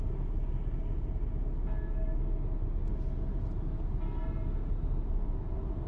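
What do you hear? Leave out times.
Distant church bells ringing the noon peal.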